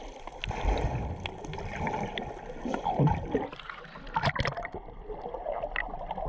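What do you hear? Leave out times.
Muffled water sloshing and gurgling around a camera held just under the sea surface.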